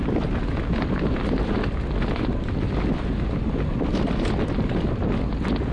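Mountain bike rolling fast along a dirt singletrack: steady wind rush on the bike-mounted camera's microphone and tyre noise, with frequent irregular clicks and rattles from the bike jolting over bumps.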